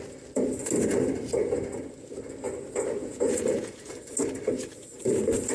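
Mallard ducks calling with soft, low quacks in short irregular bursts, mixed with light scratchy crackles like feet on dry leaves.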